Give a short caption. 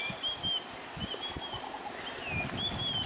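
A tuk-tuk's small engine running as it edges slowly along the road.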